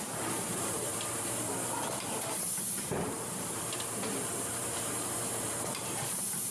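Noodle-factory packaging machinery running: a steady mechanical din with scattered sharp clicks and a few short bursts of hissing air, the clearest about two and a half seconds in and again near the end.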